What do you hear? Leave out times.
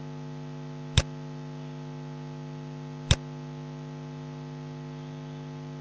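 Steady electrical mains hum throughout.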